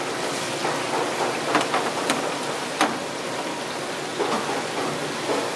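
Steady splashing and bubbling water from aerated tanks of live seafood, with a few sharp clicks and knocks about one and a half and two and a half seconds in.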